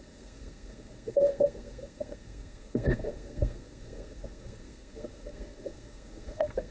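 A few muffled knocks and thumps over a low steady rumble: two close together early, the loudest pair about two and a half to three and a half seconds in, and one sharp knock near the end.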